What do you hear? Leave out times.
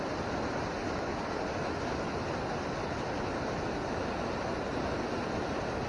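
Loud, steady rush of fast-flowing river water.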